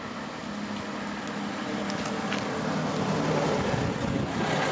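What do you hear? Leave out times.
Ikarus 260 city bus's Raba-MAN D2156 six-cylinder diesel running as the bus comes closer and grows louder. Its pitch falls as it eases off.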